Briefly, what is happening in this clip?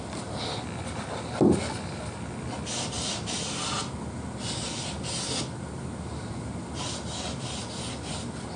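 Felt-tip Marks-A-Lot marker rubbing and scratching over the wood of a small radio cabinet as the black trim areas are coloured in. A few light knocks sound now and then.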